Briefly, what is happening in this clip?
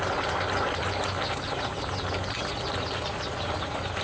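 Cooking sounds around an aluminium soup pot: scattered sharp clinks of utensils against metal.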